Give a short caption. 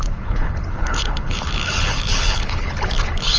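Fly reel's click-and-pawl drag buzzing in stop-start runs, its pitch rising and falling with the speed of the line, as a big fish is fought on a 5-weight rod.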